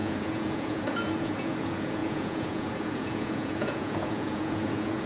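Hands pinching off soft balushahi dough in a steel bowl: a few faint clicks and clinks over a steady low hum.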